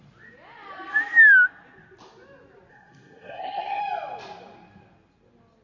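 A loud, wavering human whistle about a second in, then a long rising-and-falling 'whoo' shout: spectators cheering a reining run.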